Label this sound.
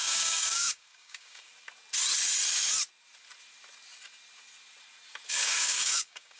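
cordless drill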